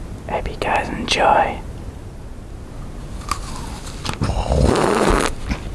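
A brief whisper about half a second in, a couple of small clicks, then a single bite into a whole red apple about four and a half seconds in, the loudest sound.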